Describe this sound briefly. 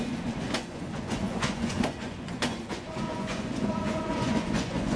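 Diesel-electric locomotive of a passenger train passing close by.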